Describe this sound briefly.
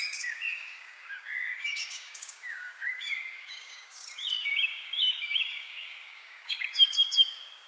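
Songbirds singing: a run of quick chirps and trills, phrase after phrase, over a faint steady hiss.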